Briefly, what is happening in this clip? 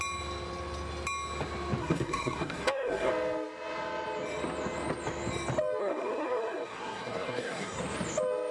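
Departing Coaster push-pull commuter train.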